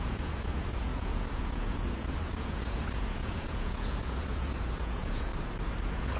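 Riverside ambience: a steady high insect drone, with a bird giving a run of short down-slurred notes through the middle, over a low rumble.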